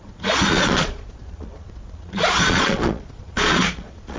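Power drill boring ventilation holes through the side wall of a plastic storage bin: three short bursts, each under a second, the motor whine rising as it spins up and falling away as it breaks through and stops.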